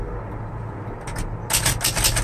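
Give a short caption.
1942 Royal Arrow manual typewriter being typed on: quick runs of sharp key clacks broken by short pauses.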